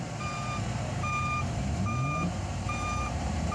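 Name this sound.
reversing alarm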